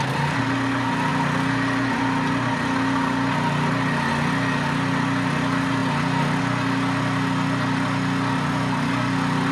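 Small engine of a walk-behind tractor (motoblock) running steadily, with an even, unchanging tone.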